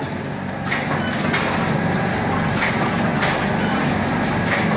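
Vertical form-fill-seal powder packaging machine with an auger filler running: a steady low mechanical hum with a regular click or knock nearly twice a second as the machine cycles.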